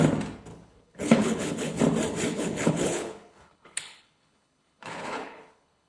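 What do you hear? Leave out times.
Hand saw blade sawing through a Samsung TV's printed circuit board. It goes in four stretches of steady sawing with short breaks between.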